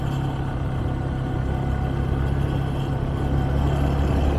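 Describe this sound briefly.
Motorcycle riding along a road.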